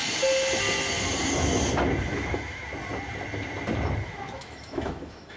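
A sudden burst of compressed-air hiss from a standing Seibu 101-series electric train for about two seconds, as its pneumatic doors close. A steady high tone carries on until about five seconds in, with a low thump near four seconds.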